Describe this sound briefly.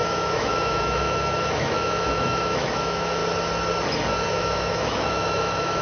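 Lulzbot TAZ 5 3D printer at work.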